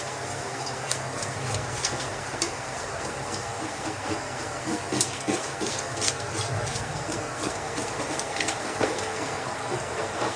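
Tap water running into a stainless steel sink while gloved hands rub and rinse the scales off an American shad, with small splashes and clicks of scales and water, busiest in the middle. A steady low hum runs underneath.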